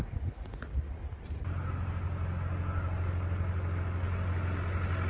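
Gusty wind rumble on the microphone, then, from under two seconds in, a vintage tractor's engine running with a steady low hum that grows slightly louder as it approaches.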